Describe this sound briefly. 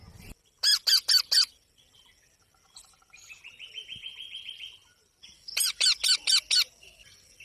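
Parakeets calling: three runs of shrill, rapidly repeated screeching calls.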